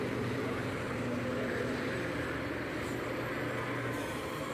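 Several school bus engines running hard as the buses race around the track, blending into a steady, loud wash of engine noise.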